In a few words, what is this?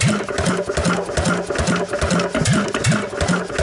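stationary engine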